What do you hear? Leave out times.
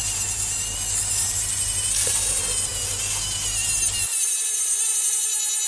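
AEG cordless angle grinder with a 140-grit flap disc whining steadily as it grinds the steel axe head to clean up scratches.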